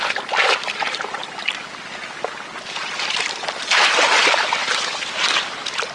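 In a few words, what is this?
water splashing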